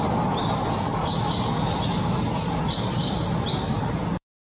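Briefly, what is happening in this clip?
Small birds chirping in quick clusters of short high notes, repeated throughout.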